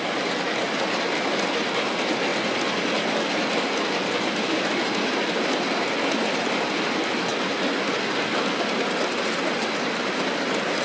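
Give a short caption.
OO gauge model freight train running on the track: a steady rushing clatter of wagon wheels on the rails.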